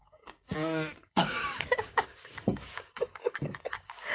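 A man coughing and spluttering with a mouthful of raw onion, in a run of rough bursts from about one and a half seconds in, with laughter near the end.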